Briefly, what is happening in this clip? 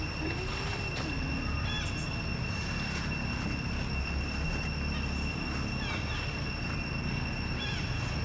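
Outdoor ambience: a steady high-pitched insect drone, with scattered short chirps and squeaks from animals over a low rumble.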